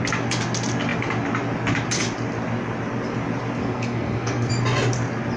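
Typing on a computer keyboard: a quick run of key clicks in the first couple of seconds, then a few more near the end.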